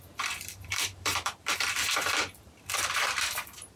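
Clear plastic jewellery container and jewellery being handled while a tangled necklace is picked out: a string of short, irregular rustles and light clicks of plastic and metal.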